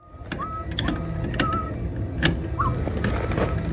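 Irregular metallic clicks and taps of hand tools working on a steering cable's end fitting, with a few short bird chirps.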